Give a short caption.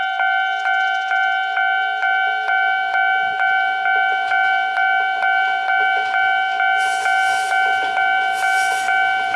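Japanese level-crossing warning bell ringing with a fast, even, repeating ding, while a Kintetsu 12400-series limited express electric train approaches.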